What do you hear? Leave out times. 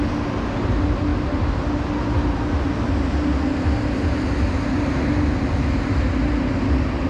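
CPTM electric commuter train running through the station: steady rumble of wheels on rails under a constant hum.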